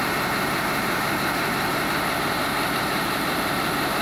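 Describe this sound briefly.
Caterpillar-engined Alsthom diesel-electric locomotive running steadily at idle with a constant low drone.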